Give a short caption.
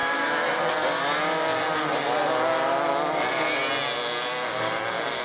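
Several racing motorcycle engines running hard at once, their pitch climbing and dropping as they rev and accelerate.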